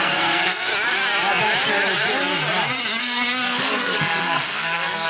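Several gas-powered 1/5-scale RC trucks' small two-stroke engines revving up and down in a race. Their overlapping engine notes rise and fall steadily as the throttles open and close.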